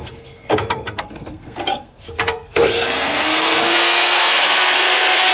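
A few light knocks and clicks, then about three seconds in a chop saw is switched on with a sharp click. Its motor spins up with a rising whine and runs steadily at speed, the blade not yet cutting.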